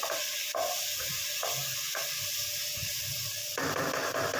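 Bitter gourd, onion and tomato sizzling in oil in a frying pan while a spatula stirs and scrapes against the pan. The scrapes come every half second or so, then in a quick run near the end.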